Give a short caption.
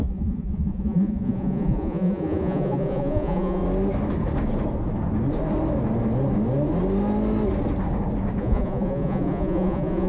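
Mitsubishi Lancer Evo IX's turbocharged 2.0-litre four-cylinder engine revving hard under load.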